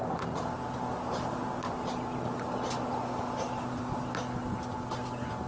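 Basketball bouncing on a gym floor: scattered sharp knocks at irregular intervals, three of them louder than the rest, over a steady hum.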